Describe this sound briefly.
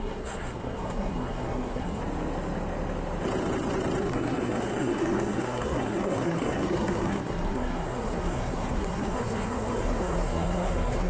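Semi-truck tractor's diesel engine idling steadily as the truck creeps backward under a trailer to hook up. The sound changes level abruptly several times, as if cut between takes.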